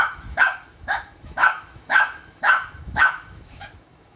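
Shih tzu barking repeatedly, about two barks a second, seven in a row, then two fainter barks near the end.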